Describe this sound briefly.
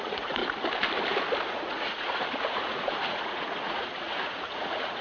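Water rushing and splashing, with fine crackling spray.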